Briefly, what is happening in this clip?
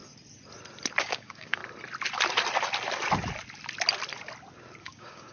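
Shallow muddy water sloshing and splashing in irregular bursts as hands feel through it among mangrove roots.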